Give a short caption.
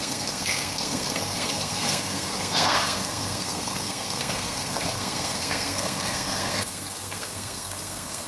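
Battered chicken tenders deep-frying in a pan of hot oil: a steady sizzling hiss. A few sharp knocks cut through it.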